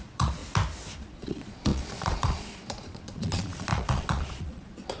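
Computer keyboard typing: irregular keystrokes, thinning out near the end.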